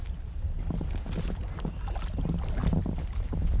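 Water splashing and sloshing as a hooked channel catfish thrashes at the surface close to the bank while it is brought in, over a steady rumble of wind on the microphone.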